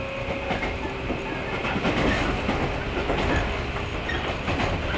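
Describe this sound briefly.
Inside a JR 115-series electric multiple unit motor car (MoHa 115) running at speed: the wheels clack irregularly over rail joints over a steady rumble, with a low hum from the traction motors and gears beneath the floor.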